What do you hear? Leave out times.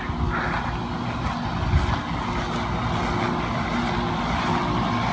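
Steady low mechanical hum of an engine or motor running, with an even pitch and no change in level.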